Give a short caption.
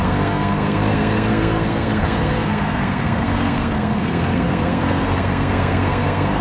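On-board sound of a racing kart's engine at full race pace: the pitch climbs steadily along each straight.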